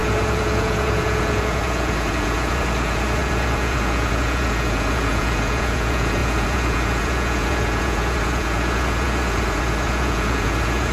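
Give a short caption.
Heavy diesel truck engine idling steadily.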